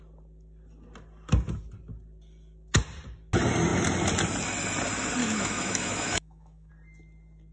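Two knocks, then a small press-top food chopper's motor runs for about three seconds blending chocolate zucchini cake batter and stops abruptly.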